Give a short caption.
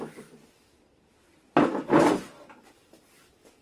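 A car tyre on its steel wheel set down on a wooden table.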